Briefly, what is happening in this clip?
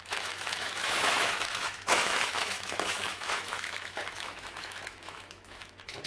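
Aluminium foil and parchment paper crinkling and rustling as hands fold and press them around a cake, in stretches with a few brief pauses.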